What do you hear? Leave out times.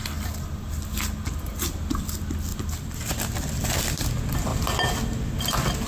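Hands working sticky pizza dough in a ceramic bowl: soft squishes with scattered small clicks.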